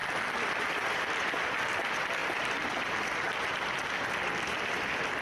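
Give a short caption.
Audience applauding steadily, a dense even clapping without a break.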